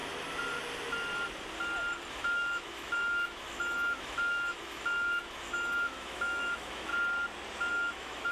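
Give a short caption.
Bulldozer's diesel engine running.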